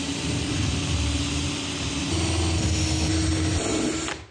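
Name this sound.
cordless drill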